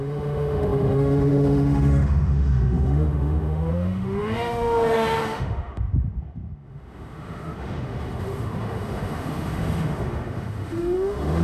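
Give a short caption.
Two-stroke snowmobile engine revving and pulling away, its pitch climbing and falling several times.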